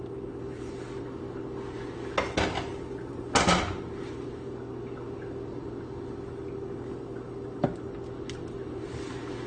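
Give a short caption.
Scattered clinks, knocks and scrapes of a utensil on a stainless steel divided plate as spiced fried onion mixture is spooned into its compartments, over a steady low hum.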